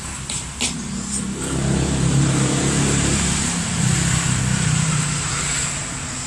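A motor vehicle's engine going by, its low hum swelling to a peak midway and then fading away.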